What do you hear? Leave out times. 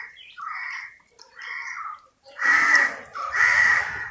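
Crows cawing.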